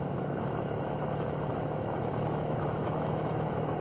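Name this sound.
motorcycle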